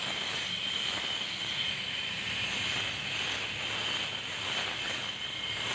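Pressure washer running steadily, its water jet spraying the fins of an air handling unit's coil to clean it; noisy inside the unit's casing.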